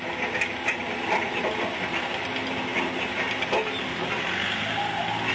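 Antique International Harvester Farmall tractor engine idling steadily at the pulling sled, its low, even engine note coming up clearer about halfway through.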